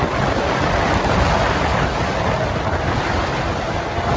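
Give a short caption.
Steady wind rush on the microphone and road noise from riding along at speed, with the Lamborghini Aventador S's V12 faintly heard ahead.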